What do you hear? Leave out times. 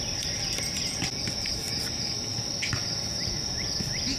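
Steady high-pitched insect chorus of crickets, with a few soft scattered ticks and thuds, like footsteps on a grassy path.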